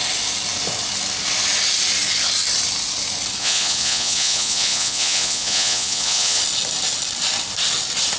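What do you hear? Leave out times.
Wagyu steak sizzling on a hot plancha as its fat renders out, almost as if deep-frying.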